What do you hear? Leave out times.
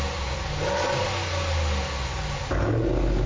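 Ram 1500's 5.7 L Hemi V8 running through a muffler-delete exhaust, where a Y-pipe replaces the mid muffler. The throttle is blipped several times, and each rev falls back toward idle.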